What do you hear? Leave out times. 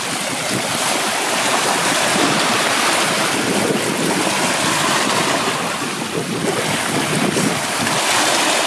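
Wind gusting across the microphone over the steady wash of waves, rising and falling in surges.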